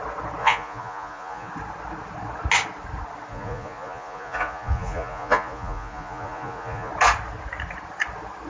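Sharp clicks and light knocks from an Inalsa electric sandwich maker being handled, spread out over several seconds. The loudest comes about three-quarters of the way through, as its plastic lid is shut and latched over the sandwiches.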